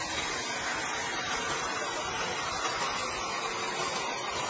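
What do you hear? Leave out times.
Sawmill saw cutting lengthwise through a large log, a loud, steady hiss that does not break.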